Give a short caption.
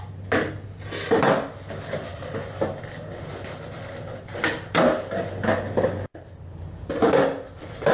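Skateboard on a concrete garage floor.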